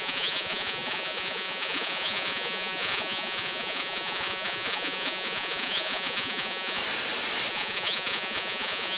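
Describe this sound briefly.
Waterfall rushing steadily, a dense, even hiss of falling water.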